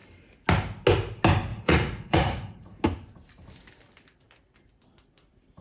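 A filled amber jar knocked down on the steel platform of a kitchen scale: five sharp knocks in quick succession, about two and a half a second, then a lighter sixth knock.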